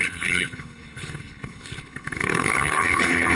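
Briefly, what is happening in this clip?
Onboard sound of a racing kart's two-stroke engine at full race load, its note rising and falling as the throttle is opened and eased through the corners.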